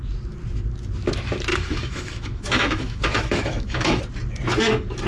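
A series of sharp metal clanks and knocks, about ten in all starting about a second in, some with a brief ring, as the steel crash bar is worked loose from the removed chrome front bumper of a Toyota Tundra.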